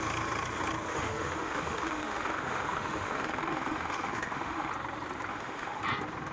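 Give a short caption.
Farm tractor's diesel engine running steadily under load as it pulls a disc harrow through ploughed soil, growing louder as it comes close.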